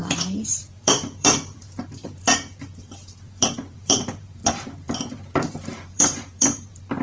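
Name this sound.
fork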